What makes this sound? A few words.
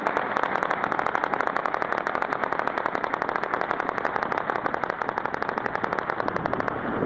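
machine gun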